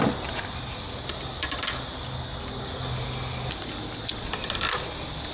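Metal clinks of spark plugs and hand tools being handled while new spark plugs are fitted to an outboard motor. A loud clatter comes at the start, followed by several light clicks and taps, a few with a brief metallic ring.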